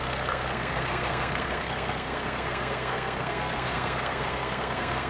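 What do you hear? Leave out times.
A vehicle engine idling with a steady low hum.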